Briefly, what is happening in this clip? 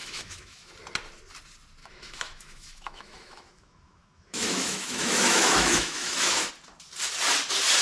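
Scattered clicks and knocks of hands working under a car's hood.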